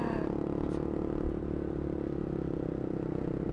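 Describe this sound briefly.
Motorcycles in a group ride running steadily under way.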